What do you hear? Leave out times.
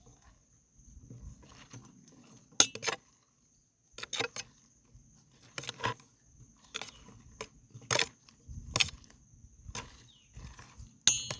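Metal spoon clinking and scraping against a kadhai as paneer cubes are stirred in hot oil.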